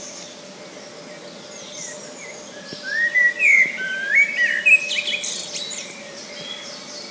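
Birds chirping: a cluster of quick rising chirps about three to five seconds in, over a faint steady hum and hiss.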